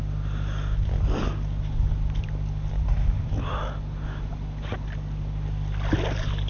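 Motor boat engine running steadily, a low even hum, with faint voices and a few light knocks over it.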